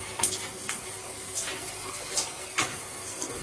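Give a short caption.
Fully automatic double-die paper plate making machine running: a steady hum with irregular short clicks and hissy ticks from its mechanism.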